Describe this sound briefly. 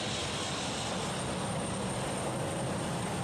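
Embraer E-Jet twin-engine airliner landing and rolling out.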